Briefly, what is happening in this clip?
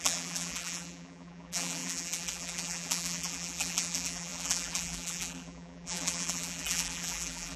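Electric arc welding on a dump truck's steel door.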